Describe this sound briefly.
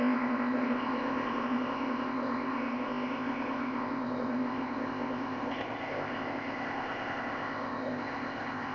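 Mi-8MTV-1 helicopter in flight, heard from on board: a loud, steady drone of turbines and rotor with a constant hum over a dense rush of noise.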